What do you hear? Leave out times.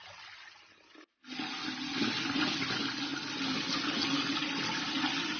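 Tap water running onto scramberries in a steel colander as they are washed, a hand stirring them through the stream.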